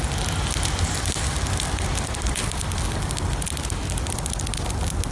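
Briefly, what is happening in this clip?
Small fire of burning paper and cardboard crackling, with frequent irregular sharp pops and snaps.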